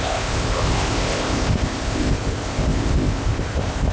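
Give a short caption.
Wind buffeting the microphone over the rush of churning inlet water, as a flybridge cabin cruiser motors past close by under power.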